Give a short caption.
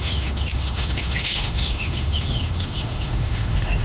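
Hens clucking as they forage, over a crackle of many small ticks from dry leaves being scratched and pecked.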